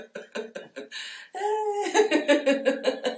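A woman laughing heartily in rapid rhythmic ha-ha pulses, the deliberate laughter of a laughter yoga exercise. About half a second in she draws a quick breath, lets out a higher drawn-out sound, then laughs on in another long run.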